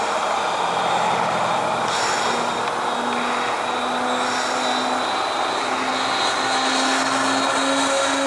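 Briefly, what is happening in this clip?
Hangar 9 Twin Otter radio-controlled scale model flying two passes.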